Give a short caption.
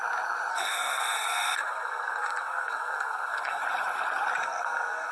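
Underwater ambience heard from a dive.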